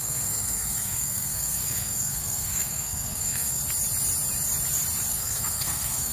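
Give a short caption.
Steady chorus of insects in the vegetation: a continuous high-pitched buzz held at a few constant pitches, over a low rumble.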